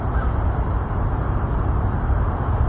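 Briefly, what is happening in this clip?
Steady outdoor ambience: a continuous high-pitched insect drone over a low rumble, with a few faint, short bird calls.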